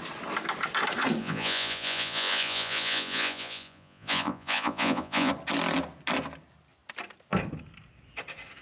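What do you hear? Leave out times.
Handling noise from fitting a wooden clean-out door with metal strap hinges and a latch: scattered clicks, scrapes and jangling of the hardware.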